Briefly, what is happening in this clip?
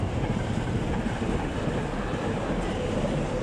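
Container freight train passing close by.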